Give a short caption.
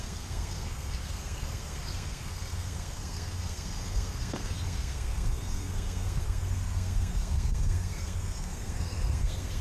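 Steady low rumble of wind on the microphone outdoors.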